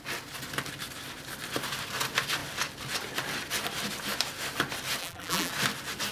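Straps on the back of a Kydex holster being worked through the nylon webbing of a MOLLE panel: a run of rustling, scraping and small clicks of hard plastic against fabric, with a sharp click at the start.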